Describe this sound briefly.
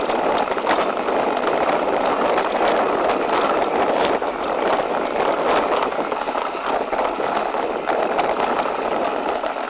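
Loud, steady rushing of wind on the microphone mixed with the rattle of a mountain bike ridden over a trail, with scattered knocks.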